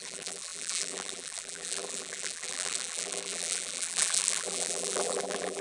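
Water splashing and sloshing as a dog swims across a pond and then wades through the shallows. The splashing grows louder in the last couple of seconds as it bounds through the water.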